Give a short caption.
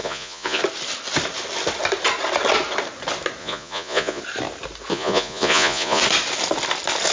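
Plastic shrink wrap being torn off and crumpled from sports-card hobby boxes, with the cardboard boxes handled and a lid flap opened.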